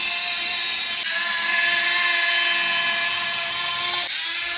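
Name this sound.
electric motor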